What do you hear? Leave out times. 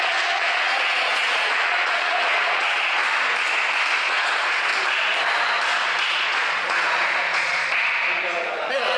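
Table tennis rally.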